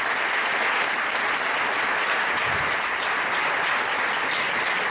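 Large audience applauding steadily: dense, even clapping.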